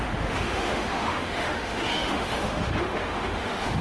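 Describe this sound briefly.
Electric RC truggies racing on a dirt track, their motors running under a steady low rumbling noise.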